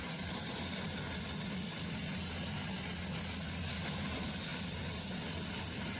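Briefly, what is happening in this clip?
Embraer A-29 Super Tucano turboprop engines running on the ground at low power: a loud, steady propeller drone with a high hiss above it.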